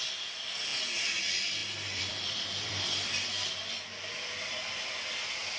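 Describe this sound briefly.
Handheld angle grinder with its disc grinding into a concrete floor, a steady harsh hiss.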